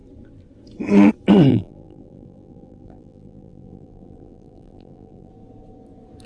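A man clearing his throat twice in quick succession about a second in, the second with a falling pitch, over a steady faint hum.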